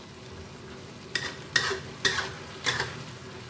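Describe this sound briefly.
Chili sambal with anchovies sizzling as it fries in a pan, while a metal spatula stirs it, scraping and knocking against the pan.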